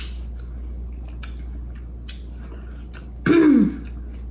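A woman gives one short, loud cough to clear her throat about three and a half seconds in, its pitch dropping as it ends. Something has caught in her throat while eating a spicy seafood boil.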